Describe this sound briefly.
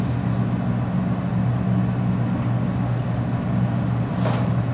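Steady low hum of room tone with a faint high whine, broken by a few faint, brief scuffs of sneakers shifting on a wooden floor.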